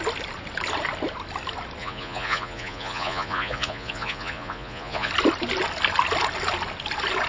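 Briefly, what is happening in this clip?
Shallow water trickling and lapping among rocks: a steady watery hiss flecked with small ticks and splashes.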